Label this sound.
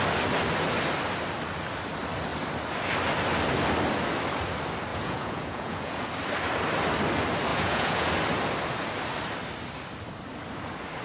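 ocean waves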